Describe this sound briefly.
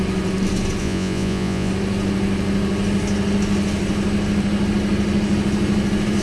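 Isuzu Cubic bus's V8 diesel engine running steadily with an even low drone, heard from inside the bus.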